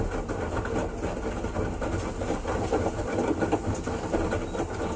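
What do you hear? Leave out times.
Front-loading washing machine in its wash phase: the drum turning, with laundry and soapy water sloshing and tumbling inside, over a low hum.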